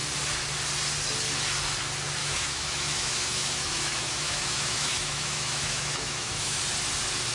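Grasshoppers deep-frying in hot oil in a wok, a loud, steady sizzle as they near crispness, with a low steady hum underneath.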